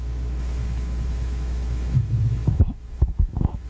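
Steady electrical hum with hiss from the sound system, which cuts out after nearly three seconds, followed by a few soft low thumps.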